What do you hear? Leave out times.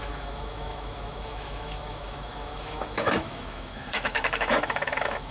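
Insects chirring in a steady high drone.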